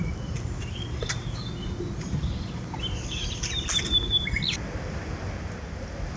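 Small songbirds giving short chirps and calls, most of them between about two and a half and four and a half seconds in, over a steady low background noise. A few sharp clicks stand out, the loudest about three and a half seconds in.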